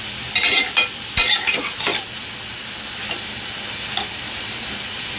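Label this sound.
spatula stirring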